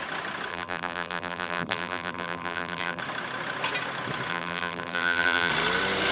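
Steady road and outdoor noise with a sharp click about every two seconds. About five and a half seconds in, motorcycle engines start up louder, their pitch rising as they pull away.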